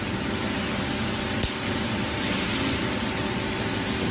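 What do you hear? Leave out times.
Two-roll silicone mixing mill running steadily, its motor and drive giving a continuous hum with a few held tones.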